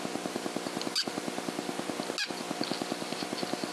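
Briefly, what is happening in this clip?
High, sharp squeaks from a predator call imitating a rodent, used to draw in or stop a coyote: two single squeaks.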